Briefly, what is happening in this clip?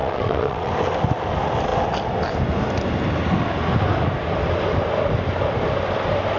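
Steady rush of wind across the microphone mixed with the roar of longboard wheels rolling on asphalt at downhill speed.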